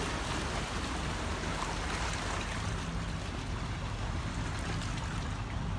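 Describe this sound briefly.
A steady low engine drone.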